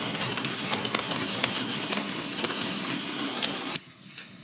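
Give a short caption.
Hornby Class 60 model locomotive hauling a long train of model wagons along the layout track.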